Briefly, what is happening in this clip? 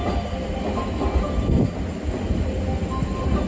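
JR West 227 series electric train running out of the station over rail joints and points: a stream of wheel clicks and knocks with short squeals from the wheels, getting fewer and quieter as it draws away.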